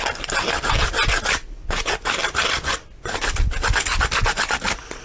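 Hand file rasping along the edge of a cut 20-gauge sheet-steel patch panel in quick strokes, in three bouts with short pauses between: dressing and deburring the freshly cut edge.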